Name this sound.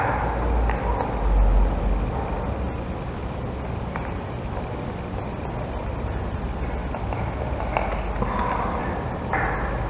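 screwdriver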